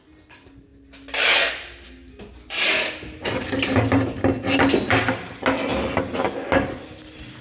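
Steel link actuation ring segments being handled on a tabletop: two short scraping noises, then a run of knocks and clinks as the metal parts are picked up, turned and set down, dying away near the end.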